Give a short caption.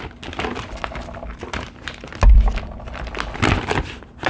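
Thin protective plastic film being picked at and peeled off a new drone remote controller, crinkling and crackling in irregular bursts because it is hard to get off.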